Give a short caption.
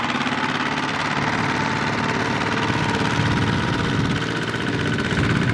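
Single-cylinder Kubota diesel engines of two-wheel walking tractors running under load as they haul loaded trailers through a soft, muddy field, one tractor passing after another. The engine beat is uneven.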